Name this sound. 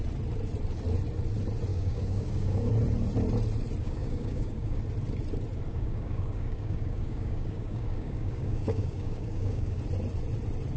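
vortex mixer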